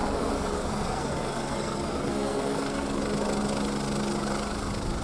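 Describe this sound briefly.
Aircraft engine noise.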